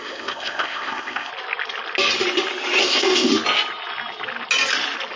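Stainless-steel lid and spatula clinking against a kadai as the lid is lifted off, two sharp metal clinks about two and a half seconds apart, over the soft hiss of masoor dal with potatoes simmering in the pan.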